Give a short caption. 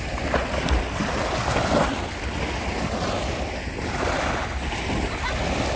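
Small waves lapping along a beach, with wind buffeting the microphone as a steady low rumble.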